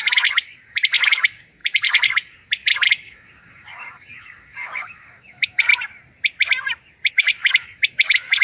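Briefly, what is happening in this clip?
Quail (batair) calling.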